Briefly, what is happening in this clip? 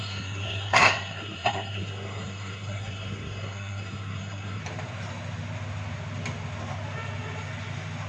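A steady low hum in the kitchen.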